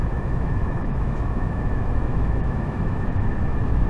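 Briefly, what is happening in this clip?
Steady low rumbling background noise, with two faint steady high-pitched tones held above it; the loudness swells and dips gently.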